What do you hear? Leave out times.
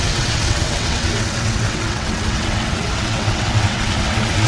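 Model trains running on a layout: a steady motor hum with wheels rolling on the track, over a constant hiss.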